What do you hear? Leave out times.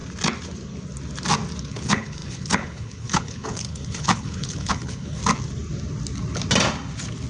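Knife chopping sawi (Chinese mustard greens) on a cutting board.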